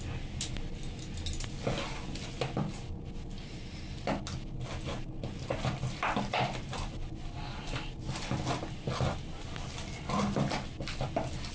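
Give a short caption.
Hand kneading a soft semolina-and-khoya dough in a steel bowl.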